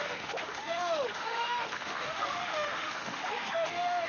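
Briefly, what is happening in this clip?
Many young children's voices shouting and chattering over one another.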